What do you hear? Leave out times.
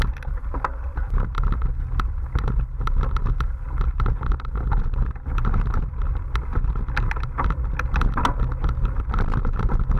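Mountain bike ride on a dirt forest trail, heard from a camera on the rider: a steady rush of wind on the microphone over a low tyre rumble, with constant clicks and rattles from the bike jolting over bumps.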